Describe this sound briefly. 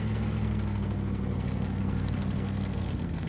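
A vehicle towing a trailer drives along a road: a steady engine hum with road noise.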